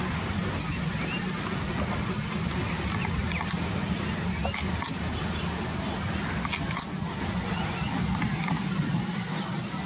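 Low, steady rumble of a Boeing 737-800's CFM56 jet engines, heard from a distance as the airliner rolls out along the runway after landing. Several sharp clicks close to the microphone come in pairs from about three and a half seconds in.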